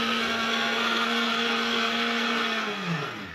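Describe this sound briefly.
Electric mixer grinder running on a wet tomato, onion and green chilli paste, a last run to break up the remaining bits of green chilli.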